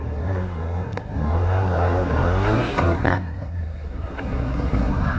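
Off-road motorcycle engine pulling under throttle over rough ground, its revs rising and falling again and again and loudest from about one and a half to three and a half seconds in, with a few sharp knocks over the top.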